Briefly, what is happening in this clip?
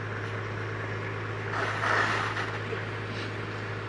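Steady low hum under a faint noisy background, with two brief swells of rustling noise.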